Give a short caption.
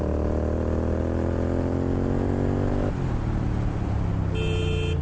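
Royal Enfield Continental GT 650's parallel-twin engine under acceleration.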